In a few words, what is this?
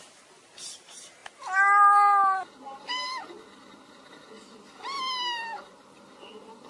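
cat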